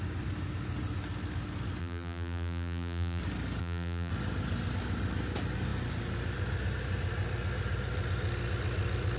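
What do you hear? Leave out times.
Honda CBR1000RR inline-four sportbike engine idling steadily through its stock exhaust.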